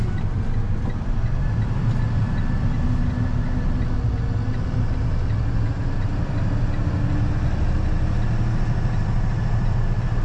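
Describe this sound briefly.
Box truck on the move, heard from inside the cab: a steady low rumble of engine and road noise, with a few faint sharp clicks now and then.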